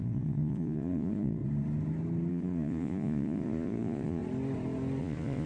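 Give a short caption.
Car engine heard from inside the cabin, pulling up through the gears: its pitch climbs, drops back at each shift and holds steady while cruising.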